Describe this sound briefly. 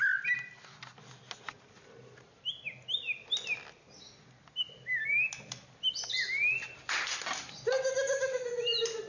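Caged white-rumped shamas singing loudly: varied whistled phrases with glides, trills and fast runs of repeated notes, phrase after phrase with short gaps.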